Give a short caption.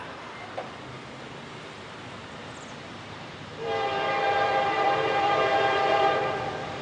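Norfolk Southern GE D9-44CW diesel locomotive's horn blowing the grade-crossing signal as the train approaches: long, long, short, long.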